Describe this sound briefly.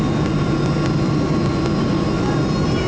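Boeing 767 passenger-cabin noise on approach: the jet engines' steady roar heard from a window seat beside the wing, with a few thin, steady high whining tones above it.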